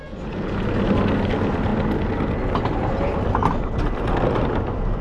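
Roller coaster train hauled up the chain lift hill: a steady mechanical clatter of the lift chain and track with rapid clicking. It builds up about half a second in.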